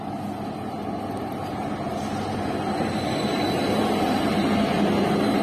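Electric tram running along street rails as it approaches and passes close by, growing louder as it nears, with a faint steady high whine from about three seconds in.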